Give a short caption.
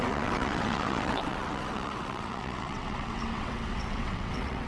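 FDNY ladder truck's diesel engine approaching and passing close on a slushy street, its tyres hissing through slush.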